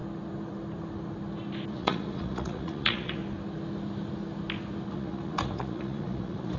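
Snooker balls and cue clicking on the table: four sharp single clicks a second or more apart, the first the loudest, over a faint steady low hum.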